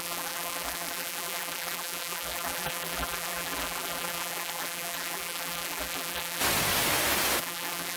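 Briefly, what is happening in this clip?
Super typhoon wind, around 225 km/h, with driving rain: a loud, unbroken rush of noise, with gusts buffeting the microphone.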